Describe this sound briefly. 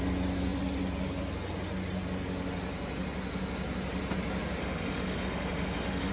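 Mercedes-Benz 450 SL's 4.5-litre V8 idling steadily.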